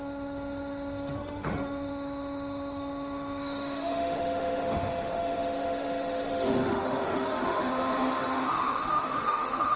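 Alligator HD510SAF semi-automatic bandsaw cutting through mild steel plate, with its blade running at about 70 metres a minute. A steady motor whine of several tones comes with one click about one and a half seconds in. From about six and a half seconds in, a harsher cutting sound grows louder.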